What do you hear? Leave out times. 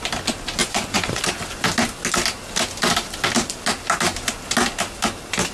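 Cat's claws scratching the sisal-rope post of a cat tower.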